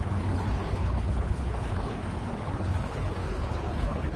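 Steady vehicle noise: a deep, even rumble under a constant hiss, with no distinct events.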